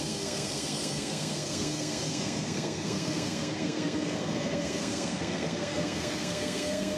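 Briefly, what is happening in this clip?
Sydney Trains double-deck electric train running past along the platform, its wheels rumbling on the rails while the motor whine slowly rises in pitch as it gathers speed.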